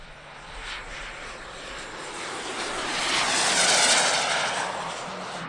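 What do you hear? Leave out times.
JetCat P-400 gas turbines of two large-scale model Alpha Jets flying past in formation.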